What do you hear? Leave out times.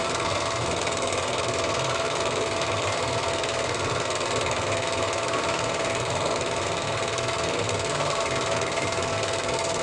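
Film projector running steadily, a constant mechanical hum that does not change.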